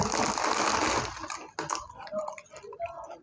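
Close-up crunching and chewing of Kurkure, a crisp corn snack: a dense run of crunching early on, then scattered sharp crunches as the chewing slows.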